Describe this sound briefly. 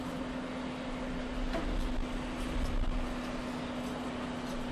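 Concrete batching machinery running: belt conveyors carrying gravel into a hopper, with a steady electric motor hum and scattered clicks of stones.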